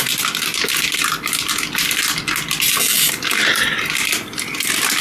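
Anti-static plastic bag crinkling and rustling in the hands in quick irregular crackles as it is worked open, with a short lull about four seconds in.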